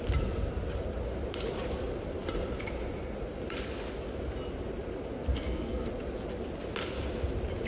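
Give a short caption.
Badminton rally.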